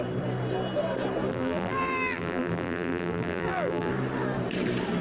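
Distant voices calling out across a football pitch: one short call with falling pitch about two seconds in, and another near four seconds. A steady low hum runs underneath.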